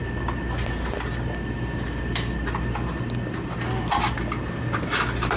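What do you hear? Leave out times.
Hands unpacking a tube of Crest toothpaste from its cardboard box and handling it: scattered small clicks and rustles of cardboard and plastic.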